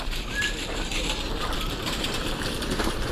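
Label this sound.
footsteps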